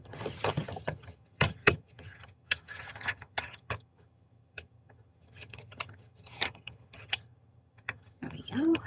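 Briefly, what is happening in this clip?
Clear stamp and plastic packaging being handled: a clear stamp peeled from its plastic backing sheet and pressed onto an acrylic block. Plastic crinkles and rustles, with sharp clicks and taps as the block and packets are set down on the cutting mat.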